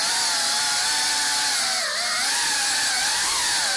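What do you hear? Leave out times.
GEPRC CineLog 35 cinewhoop's brushless motors and ducted propellers, spinning at a low armed idle.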